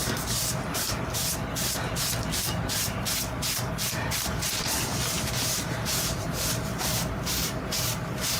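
Sponge rubbing and dabbing metallic acrylic paint onto a painted wooden board: a faint, even scuffing at about three strokes a second.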